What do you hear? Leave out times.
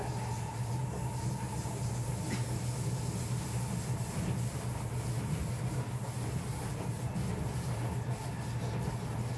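Cabin noise inside a Kawasaki–Nippon Sharyo C751B metro train running at speed: a steady low rumble of wheels on rail, with a faint steady whine above it.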